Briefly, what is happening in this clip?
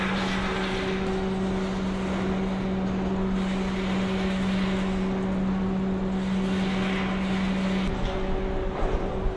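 Steady industrial machinery drone: a low hum with overtones over a wash of mechanical noise.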